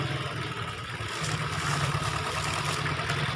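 Kubota L1500 compact tractor's diesel engine running steadily while pulling a loaded trailer, easing off briefly about half a second in.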